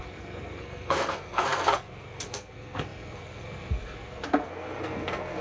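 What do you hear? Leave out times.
Several short knocks and rustles.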